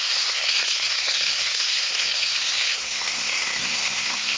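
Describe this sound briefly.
Hilsa fish heads sizzling steadily as they fry in hot mustard oil in a metal wok. A metal spatula scrapes and clicks against the pan as they are turned.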